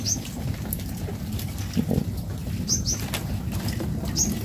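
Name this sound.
bird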